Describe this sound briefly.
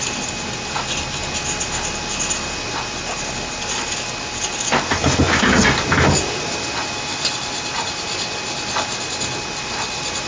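Scrubbing at a soldered brass carburetor float with alcohol to clean off the flux: quick, light scratching strokes.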